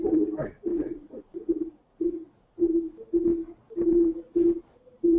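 Choppy, garbled speech coming back over a video-call link, each burst carrying the same low ringing note. This is audio feedback through a computer monitor's built-in speaker and microphone.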